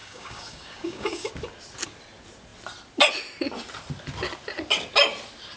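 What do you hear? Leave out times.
French Bulldog puppy barking at a magazine it is afraid of, in short, sharp barks.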